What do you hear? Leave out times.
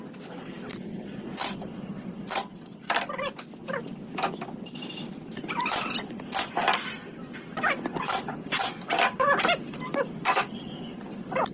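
Pneumatic nail gun firing brads into pine boards.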